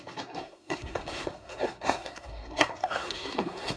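Packing being handled: a cardboard box pulled out of foam inserts and the lid of a pine wooden case closed, a scatter of light knocks, clicks and scrapes.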